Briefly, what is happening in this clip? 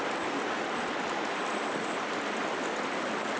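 Creek and small waterfall water running steadily.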